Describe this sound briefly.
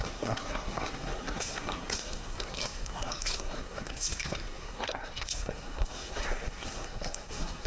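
Close-miked biting and chewing of sesame-coated brown snack sticks: a steady run of small crunchy clicks and mouth sounds.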